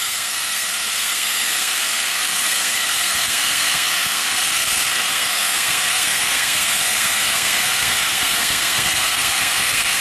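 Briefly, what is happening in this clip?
BR Standard Class 7 Pacific steam locomotive 70000 Britannia with its cylinder drain cocks open, blowing out a loud, steady hiss of steam as it starts to move off.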